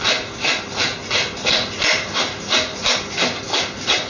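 Hand pepper mill grinding black peppercorns, an even run of short grinding strokes about three a second as the top is twisted back and forth.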